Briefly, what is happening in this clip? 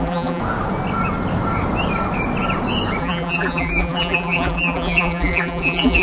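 Birds calling.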